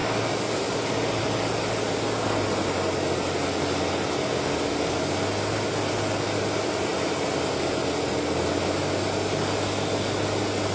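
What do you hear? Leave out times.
Cessna 172's piston engine, propeller and airflow heard from inside the cockpit on final approach: a loud, steady drone whose low note steps up and down a few times.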